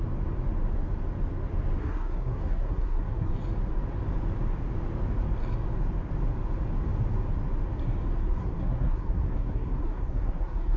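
C8 Corvette driving, with a steady low engine rumble and road noise.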